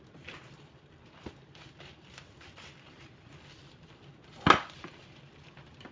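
A spatula scraping and folding an egg omelette in a nonstick frying pan, with scattered light taps and a faint crackle from the pan. One sharp knock of the spatula against the pan about four seconds in.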